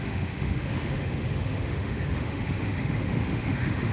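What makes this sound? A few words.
freight train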